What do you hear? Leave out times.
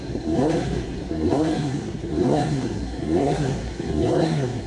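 Honda CBR1000RR-R Fireblade superbike's inline-four engine being warmed up.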